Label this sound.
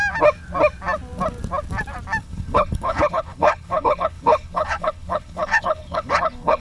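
goose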